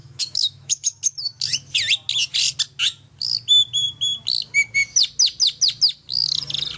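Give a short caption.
Long-tailed shrike singing. A few falling whistles open.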